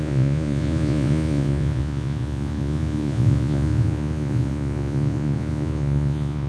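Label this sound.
engine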